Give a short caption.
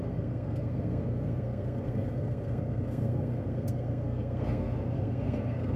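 Semi truck's diesel engine running steadily under way, heard from inside the cab as a continuous low drone.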